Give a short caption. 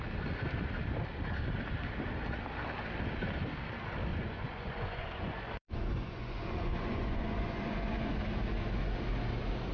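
Off-road vehicle driving on a rough track: steady engine and road rumble with scattered knocks.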